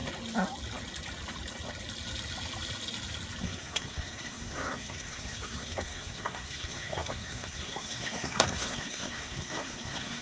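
Water running and splashing as ducks paddle and dabble in shallow water on a deck, a steady trickle with many small splashes. One sharp knock about eight and a half seconds in.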